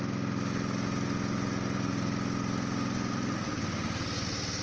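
Small motorboat engine running steadily close by; about three and a half seconds in its pitch drops to a lower note.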